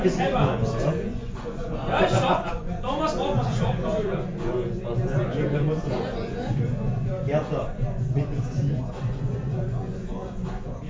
Linz, Österreich - podium bar
podium bar, linz